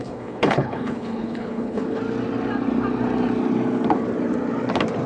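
A motor engine running steadily and slowly growing louder, its pitch rising a little, with a few short clicks over it.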